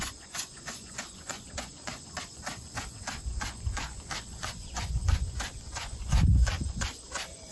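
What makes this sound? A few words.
spray bottle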